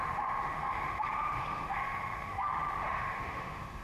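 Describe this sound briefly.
A pack of deer hounds baying on a chase, several dogs' long calls overlapping in two bouts.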